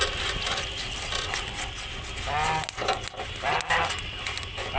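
Oil brushed onto a hot charcoal-grill grate sizzles, loudest at the start and fading over about two seconds, with a few clicks of the brush on the bars. A few short animal calls sound about two and a half seconds in and again near the end.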